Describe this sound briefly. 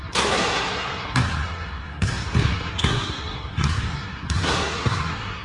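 A basketball bouncing and being dribbled on a hardwood gym floor: repeated sharp thuds that echo through the large hall. A few short high squeaks, from sneakers on the court, come in between.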